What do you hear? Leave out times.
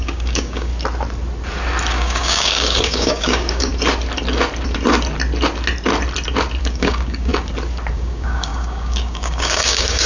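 Close-miked biting and chewing of a deep-fried, breaded cheese pork cutlet on a stick, the crisp crust crunching.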